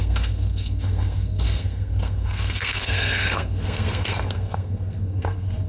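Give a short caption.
Handling noises at a tabletop.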